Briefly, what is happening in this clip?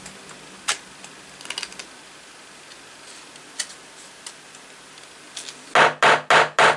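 Sandpaper rubbed back and forth over a wooden knife handle.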